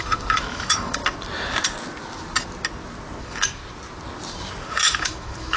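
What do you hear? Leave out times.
Irregular small metallic clicks and clinks of hand tools and metal parts being handled while an air spring assembly is worked into place.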